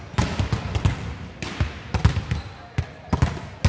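Volleyballs being bounced and struck on a wooden sports-hall floor: an irregular run of sharp thumps, a few per second.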